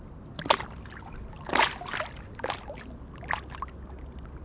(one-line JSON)
{"title": "Rixensart, Belgique - Waves on the lake", "date": "2016-09-04 15:50:00", "description": "There's wind on this sunday afternoon. On the Genval lake, small waves crash on the border.", "latitude": "50.73", "longitude": "4.52", "timezone": "Europe/Brussels"}